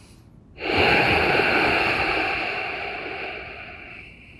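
A person's long, forceful breath out close to the microphone, starting suddenly about a second in and fading away over about four seconds.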